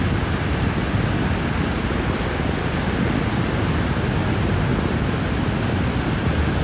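Ocean surf breaking and washing up the beach, a steady rush, with wind buffeting the microphone.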